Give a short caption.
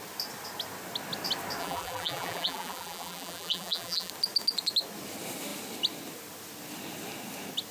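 A 23-day-old Pekin bantam chick peeping: short, high peeps scattered through.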